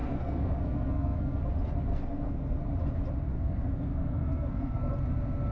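Steady low rumble of a moving long-distance bus, engine and road noise heard from inside. A faint thin whine joins about two-thirds of the way through.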